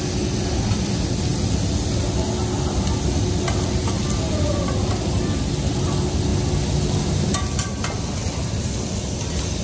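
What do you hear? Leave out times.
Seafood and vegetables sizzling on a hot steel teppanyaki griddle.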